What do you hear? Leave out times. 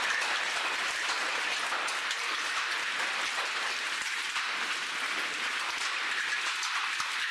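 Hail and heavy rain pelting down together.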